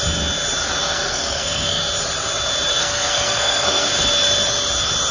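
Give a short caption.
Bissell 3-in-1 Turbo corded stick vacuum running steadily as its floor head is pushed over carpet, a constant motor whine over the suction noise, with a few small ticks.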